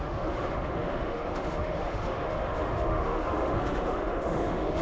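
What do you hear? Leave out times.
E-bike ridden along a dirt track: steady rumble of wind on the handlebar microphone and tyres rolling on the dirt.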